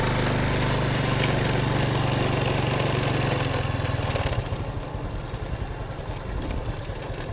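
Small motorcycle engine running steadily while riding, then dropping to a slower, pulsing beat about halfway through.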